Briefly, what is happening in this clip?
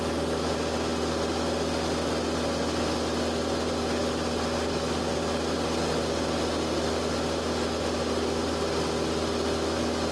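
Cessna 172's piston engine and propeller running steadily at a constant power setting, heard from inside the cabin as a loud, unchanging drone.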